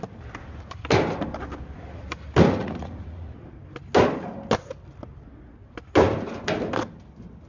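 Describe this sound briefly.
Skateboard impacts.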